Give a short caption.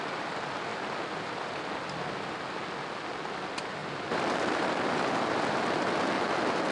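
Heavy downpour of rain.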